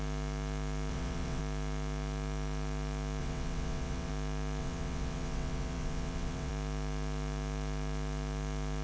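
Steady electrical mains hum picked up by the recording: a constant low hum with a buzzy stack of overtones and no other sound.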